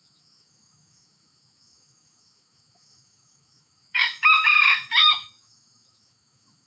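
Red junglefowl rooster crowing once, a short call of three or four linked syllables a little past halfway.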